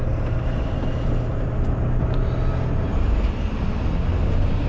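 Steady engine drone and tyre noise inside the cab of a Volvo FH460 truck driving on a wet road.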